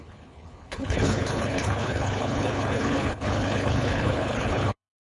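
Toro TimeMaster lawn mower's single-cylinder engine starting about a second in and then running steadily at constant speed, until the sound cuts off suddenly near the end. This is the engine that is burning oil, which the owner suspects is from a blown head gasket.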